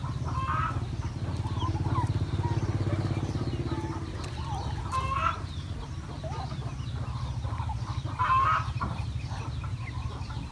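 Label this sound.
chicken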